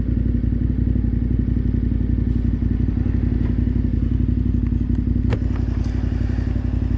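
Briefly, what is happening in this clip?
KTM 1290 Super Adventure R's V-twin, fitted with an aftermarket Akrapovič exhaust, running steadily at low revs in slow traffic.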